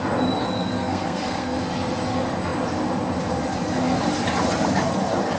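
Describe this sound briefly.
Lift car travelling in its shaft.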